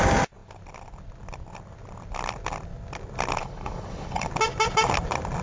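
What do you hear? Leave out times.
Wind rushing over the microphone of a camera mounted on a moving road bike.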